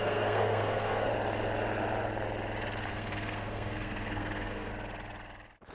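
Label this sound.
helicopter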